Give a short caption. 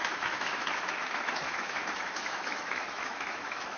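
Audience applauding, many hands clapping.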